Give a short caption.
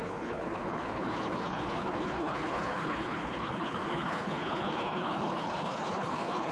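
Steady outdoor background noise: a low, even rumble and hiss like distant traffic, without any distinct events.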